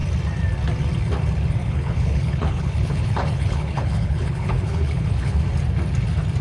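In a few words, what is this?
race car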